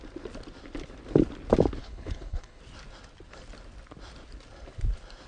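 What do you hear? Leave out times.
Mountain bike running down a bumpy dirt-and-leaf forest trail: tyre noise and a constant rattle of the bike over roots and rocks, broken by several sharper knocks.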